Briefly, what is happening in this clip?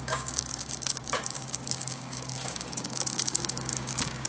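Small wood-and-tinder fire burning in a folding steel Firebox stove, crackling with many small irregular snaps, over a steady low hum.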